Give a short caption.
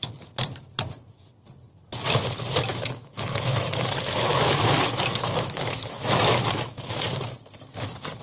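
Plastic tarpaulin crackling and rustling as it is unfolded and spread over a log roof.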